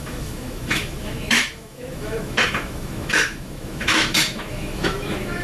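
A three-speed 52-inch Hunter five-blade ceiling fan running on high, a steady low whir. Over it come about six sharp clicks or knocks at uneven moments, the loudest about one and a half seconds in and two close together past the middle.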